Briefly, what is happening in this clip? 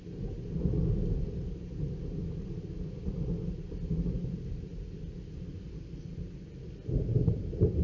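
Long rolling thunder.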